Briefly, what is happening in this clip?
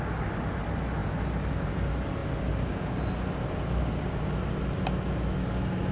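Road traffic: a steady motor-vehicle drone.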